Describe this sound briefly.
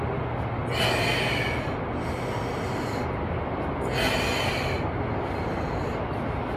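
A man breathing hard through a dumbbell set.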